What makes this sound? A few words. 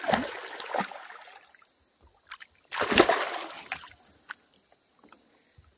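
kayak paddle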